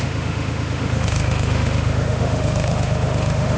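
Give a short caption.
Farm tractor's diesel engine running steadily, heard up close from the seat as the tractor drives across the field.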